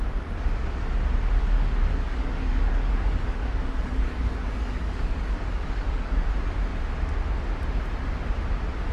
Grünstraßenbrücke, Mitte, Berlin, Germany - rain stops
river Spree, small corner with steps, two under one umbrella
Sonopoetic paths Berlin